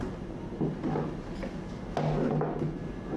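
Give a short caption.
Acrylic panels of a photo light box being handled and fitted together: scraping and knocking.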